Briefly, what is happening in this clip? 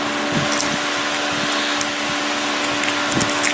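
Light clicks and scrapes of a steel pick probing inside a brass truck air-dryer check valve, over a steady background hum.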